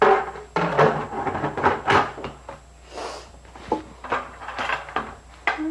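A run of irregular knocks, clunks and scrapes from a plastic bucket being handled, with hands and objects moving inside it.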